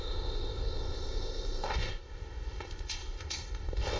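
Low steady background with a single dull thump about two seconds in, followed by a few light clicks.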